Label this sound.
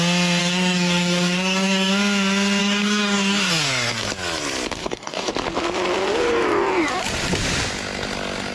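chainsaw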